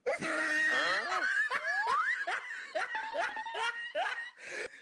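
Laughter in quick repeated bursts, mixed with short high squeals and pitch glides, one rising sharply about two seconds in.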